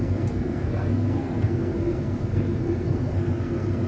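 Steady low drone of a passenger ferry's engines under way, heard inside the enclosed seating cabin.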